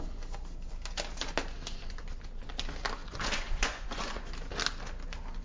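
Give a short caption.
A clear plastic vacuum-sealer bag crinkling and crackling in irregular bursts as it is handled, swung through the air and pulled open.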